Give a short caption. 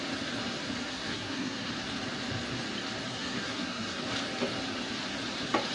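Ground pork sizzling as it fries in a stainless steel saucepan, stirred with a spatula that clicks and scrapes against the pan a few times.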